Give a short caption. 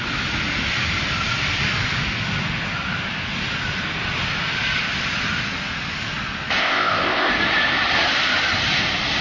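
Large crude-oil fire from derailed tank cars burning with a steady, loud rushing noise.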